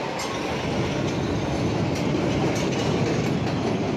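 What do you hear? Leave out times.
MBTA Red Line subway train pulling out of an underground station.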